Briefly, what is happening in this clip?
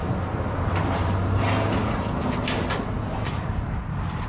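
Scattered clicks and knocks of a pickup truck's grille being handled and fastened into place, over a steady low hum.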